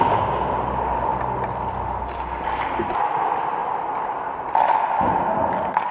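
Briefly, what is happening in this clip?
Ice-rink sounds: skate blades scraping on the ice.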